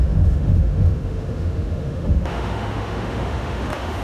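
Low, uneven rumble of a taxi on the road, heard from inside the cabin. About halfway through it changes abruptly to a weaker rumble with a brighter hiss.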